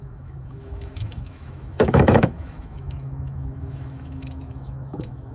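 A brief metallic clatter of locking pliers (vise grips) about two seconds in, with a few lighter clicks, as they are worked on a 2003–2009 Toyota 4Runner's seized rear wiper arm collar to pull it off its spline without heat. The collar stays stuck.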